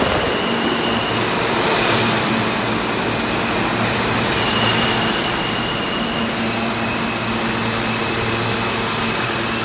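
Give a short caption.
Alstom-built R160B subway train pulling into the station and slowing past the platform: a steady rumble of wheels on rail, with a faint high electric whine that shifts in pitch.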